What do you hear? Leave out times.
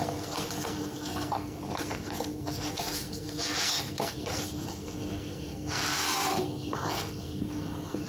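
Black cardboard watch box being handled and opened by hand: faint scratching, tapping and rustling of card.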